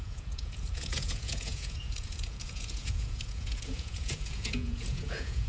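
Live snakehead murrel fish flopping and thrashing in the wet, making an irregular wet patter of slaps and clicks over a low steady rumble.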